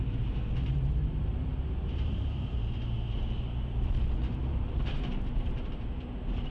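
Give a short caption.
City bus interior.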